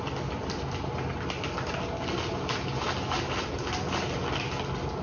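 Lumpia shanghai frying in hot oil: a steady sizzle with irregular crackles and pops, over a steady low hum.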